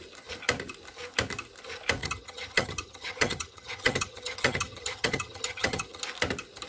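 Elna Junior hand-cranked toy sewing machine stitching: a run of light mechanical clicks, about three a second, as the needle goes up and down through the fabric.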